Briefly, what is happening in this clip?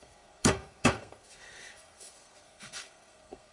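Screwdriver knocking and scraping inside a drain pump's housing as it is forced through the cable entry to push out the rubber cable grommet.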